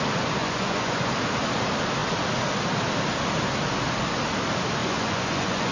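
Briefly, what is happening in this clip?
Waterfall water rushing and splashing in a steady, unbroken wash of noise.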